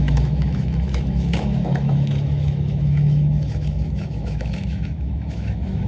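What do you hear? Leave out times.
A low rumble that swells and fades, with scattered clicks, crackles and scrapes from a bubble-wrapped plastic parcel being handled and cut open.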